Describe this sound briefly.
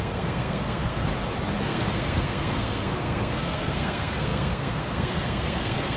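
Steady rushing noise of a spray booth running, its air extraction and reciprocator-mounted spray guns blowing coating onto the parts, with a deep low rumble under a hiss.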